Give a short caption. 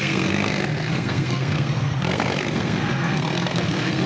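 Underbone motorcycles racing on a dirt track, their small engines revving up and down as they pass, over a steady din of voices.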